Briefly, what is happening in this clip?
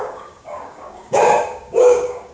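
A dog barking repeatedly in quick short barks.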